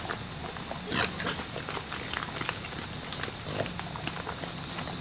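Feral hogs squealing and grunting, with a short falling squeal about a second in, other brief calls and scattered clicks and crunches, over a steady high insect trill that breaks off every second or so.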